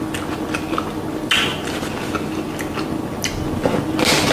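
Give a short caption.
Close-miked chewing and biting of a beer-battered fish taco and tortilla chips.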